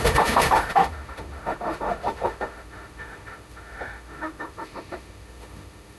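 Game chickens clucking: a loud burst of about a second near the start, then a run of short, quick clucks.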